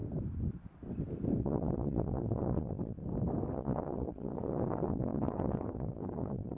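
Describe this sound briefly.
Wind buffeting the camera's built-in microphone.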